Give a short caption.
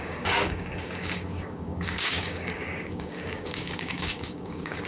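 Thin clear plastic bag crinkling as it is handled.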